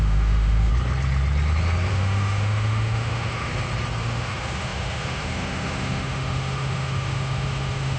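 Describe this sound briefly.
Hummer M998's diesel V8 idling.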